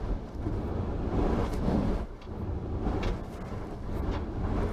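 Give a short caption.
Loud, steady rush and rumble of air buffeting an on-board camera in the Starliner capsule as it falls under its drogue parachutes.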